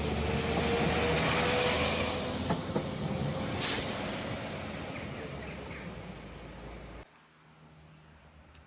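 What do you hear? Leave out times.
Transport for Wales Class 197 diesel multiple unit pulling out of the station and passing close by: engine rumble and wheels on the rails, with a whine rising steadily in pitch as it accelerates.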